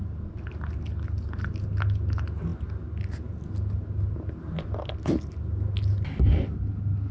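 Toy poodle puppy chewing and crunching the last of its dog food, with small clicks scattered through. A lesser knock comes a little after five seconds in, and one loud, short thump follows about six and a half seconds in.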